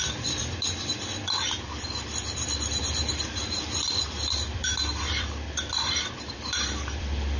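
Metal spoon beating cornstarch into a little water in a ceramic bowl, clinking against the bowl's sides in sharp, irregular knocks, sometimes several a second.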